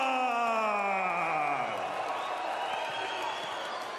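A ring announcer's voice stretches the last syllable of a fighter's name into one long call that falls in pitch and fades over about two seconds, with an arena crowd cheering and whooping behind it. Near the end a rising whoop comes from the crowd.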